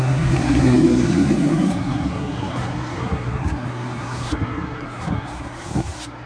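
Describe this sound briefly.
A motor vehicle engine running steadily.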